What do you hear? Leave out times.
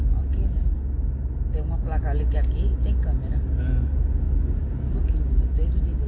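Car driving on a paved highway, heard from inside the cabin: a steady low rumble of engine and tyres.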